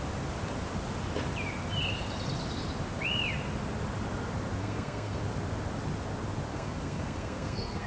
First day of the year. Too hot. Looking for some shadow to record.